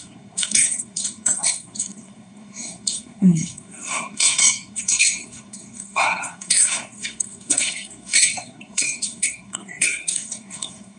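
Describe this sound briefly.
Metal forks clinking and scraping on plates while eating, with close chewing noises between the clinks.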